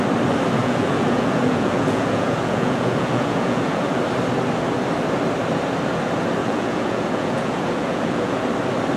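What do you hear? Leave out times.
NJ Transit electric push-pull train, its ALP-46 locomotive at the rear, running away along the track, a steady rumble that slowly fades as it recedes.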